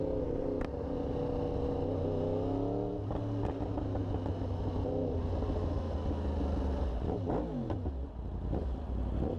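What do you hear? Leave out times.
A 2023 Yamaha R1's crossplane inline-four accelerating hard through the gears.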